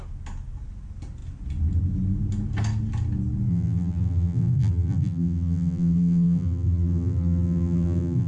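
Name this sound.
rumble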